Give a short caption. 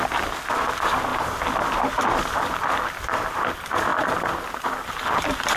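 Mountain bike riding fast down a dirt forest singletrack: knobby tyres rolling over packed earth and dry leaves, with frequent knocks and rattles from the bike jolting over roots and bumps. A low rumble of wind on the camera microphone runs underneath.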